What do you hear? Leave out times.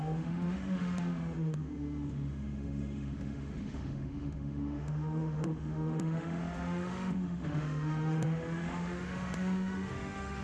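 Daihatsu Gino race car's swapped-in Perodua Alza 3SZ-VE 1.5-litre inline-four, heard from inside the cockpit at race pace and revving between about 4,000 and 7,000 rpm.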